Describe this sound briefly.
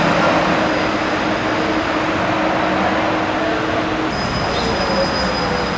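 Electric trolleybus driving past on a city street: tyre and road noise with a steady high electric whine from its drive.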